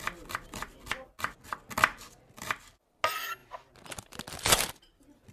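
Kitchen knife chopping vegetables on a cutting board: a run of quick, sharp strokes, about three a second, with a short break a little past halfway.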